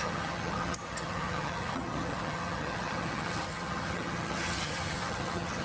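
Steady rushing noise with a low hum over a frying pan of chicken simmering in milk and sweet soy sauce on a gas stove, as a silicone spatula stirs it, with a couple of light knocks against the pan.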